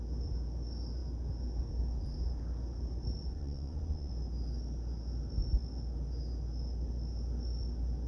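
An insect trilling steadily, one high-pitched continuous tone that pulses slightly, over a low steady hum.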